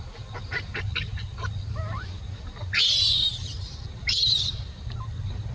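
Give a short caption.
Baby macaque screaming in four loud, shrill bursts, each starting with a quick upward squeal.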